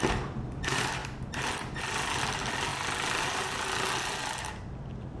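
Cordless power screwdriver backing out a T20 Torx screw: a few short pulses of the motor and gearbox, then a steady run of about three seconds that stops abruptly.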